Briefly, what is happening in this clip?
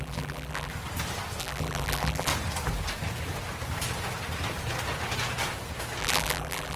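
Felt board eraser rubbing across a chalkboard in repeated strokes, wiping off chalk writing.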